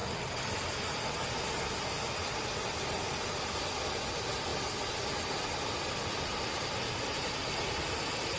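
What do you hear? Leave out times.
Waterfall with a steady, even rush of falling water.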